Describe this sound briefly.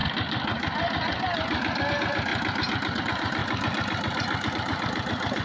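Single-cylinder diesel engine of a two-wheel power tiller running with a rapid, even beat, pulling a load of rice sheaves through deep mud.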